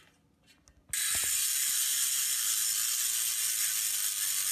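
Hope Pro 4 single-speed rear hub freewheeling: its freehub pawls ratchet in a loud, fast, even buzz. After a short quiet moment with a couple of clicks, the buzz starts about a second in and holds steady.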